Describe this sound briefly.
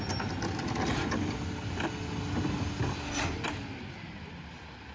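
Freightliner Econic garbage truck idling while a trash cart is tipped and bags are thrown into the McNeilus rear-loader hopper.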